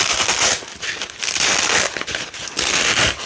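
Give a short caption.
Large black Velcro hook-and-loop panels being pulled apart again and again.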